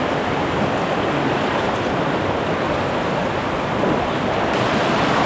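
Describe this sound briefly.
Mountain creek rushing over rocks in small cascades.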